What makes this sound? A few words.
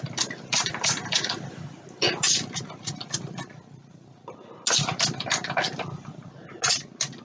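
spray bottle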